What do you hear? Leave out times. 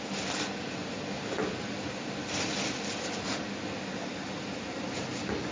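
Soft rustling and scraping as flour is scooped out of a plastic bag with a china plate and tipped into a metal sieve, with a couple of light clicks, over a steady low hum.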